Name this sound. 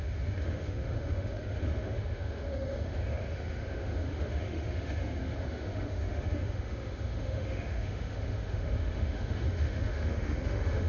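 freight train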